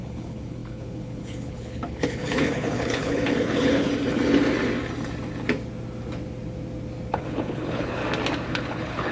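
OO gauge model passenger train running past on the track. A rolling mechanical rumble from the wheels and running gear, with a few sharp clicks over the rail joints, louder as the coaches go by about three to five seconds in and again near the end.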